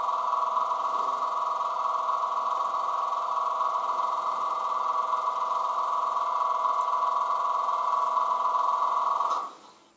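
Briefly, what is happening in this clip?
A Class 91 electric locomotive sound file played by a model's DCC sound decoder through its small speaker.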